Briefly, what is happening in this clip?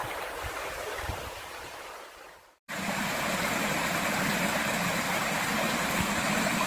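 Small woodland stream running over rock in a steady rush of water.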